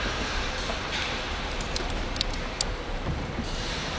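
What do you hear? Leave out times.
Small petrol engine of an ActSafe powered rope ascender running steadily as it hauls a climber up the rope.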